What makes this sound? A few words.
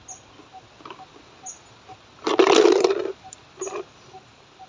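drinking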